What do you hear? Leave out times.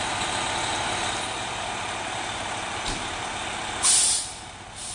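Fire engine's diesel engine running steadily.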